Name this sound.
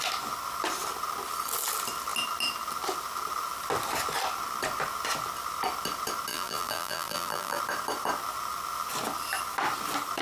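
seasoning packet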